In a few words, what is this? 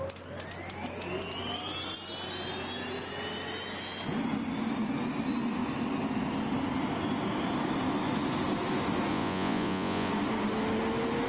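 jet engine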